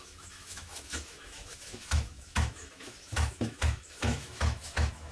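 A series of about eight heavy chopping blows, starting about two seconds in and coming roughly two to three a second: a butcher chopping through carcass meat and bone on a block.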